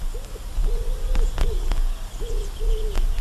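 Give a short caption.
Sheep and lambs bleating over and over in short calls.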